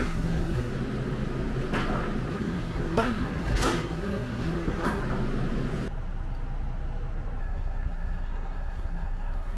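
Steady low machinery hum with several sharp knocks and clatters of stacked plastic crates and a wheeled dolly being pushed and set down. About two-thirds of the way through, the clatter stops abruptly and only a lower, steadier hum remains.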